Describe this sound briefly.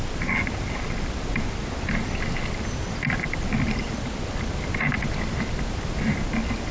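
Kayak paddle working the water.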